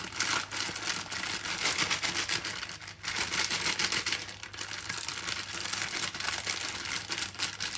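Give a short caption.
A plastic Ziploc bag crinkling and rustling steadily as the napa cabbage inside, dressed with sesame oil, is squeezed and kneaded by hand, with a couple of brief pauses.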